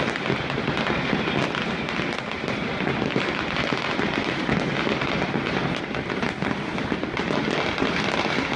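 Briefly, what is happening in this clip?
Fireworks going off all over a city at once: countless overlapping bangs and pops with no let-up.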